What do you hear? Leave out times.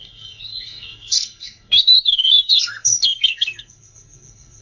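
Oriental magpie-robin singing.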